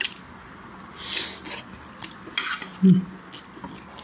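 Close-up eating sounds: lips smacking and sucking meat and sauce off stewed lamb knuckles, with a few light clicks of metal spoons against plastic bowls of rice, in scattered short bursts.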